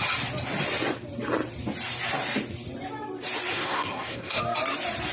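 A person slurping saucy noodles in several loud sucking draws, with voices in the background between them.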